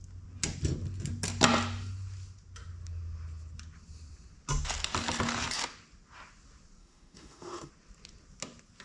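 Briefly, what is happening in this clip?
Light metallic clicks and rattles from a wire fan guard and blower motor being handled and shaken on a wooden workbench.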